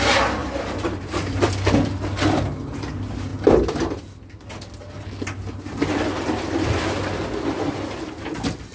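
Mortar buckets being handed up and down a scaffold, with one loud thud about a third of the way in as an emptied bucket lands on the ground, then a few light knocks near the end.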